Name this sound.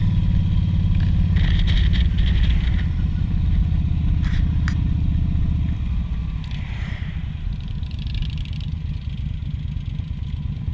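motorcycle engine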